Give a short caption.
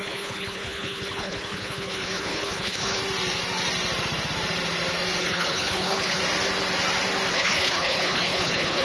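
Diesel engine of a Mitsubishi Fuso Canter dump truck running steadily as the truck crawls along the muddy track.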